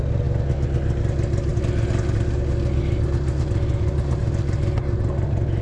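Arctic Cat Jag snowmobile's two-stroke engine running at a steady speed.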